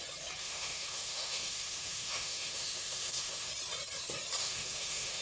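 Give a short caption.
Chicken pieces frying in a little oil in a pot, giving a steady sizzle, with an occasional faint tap.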